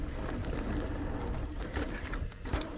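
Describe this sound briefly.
Mountain bike descending a dirt trail at speed: wind rumbling on the microphone, tyres on loose dirt and the bike rattling over bumps.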